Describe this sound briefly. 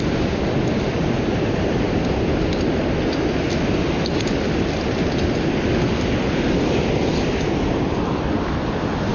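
Steady, loud rush of fast-flowing water in a narrow gorge, with a few light clicks scattered through it.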